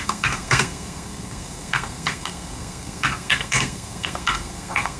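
Typing on a computer keyboard: sharp key clicks in short irregular runs, with brief pauses between.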